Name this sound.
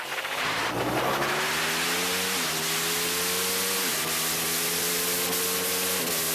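motorcycle engine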